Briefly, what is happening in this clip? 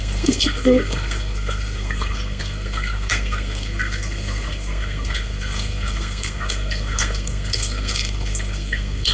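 Melamine spoon stirring thick kimchi chili paste in a stainless steel saucepan.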